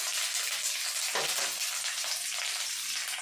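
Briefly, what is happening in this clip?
Mustard seeds crackling in hot oil in a steel kadhai.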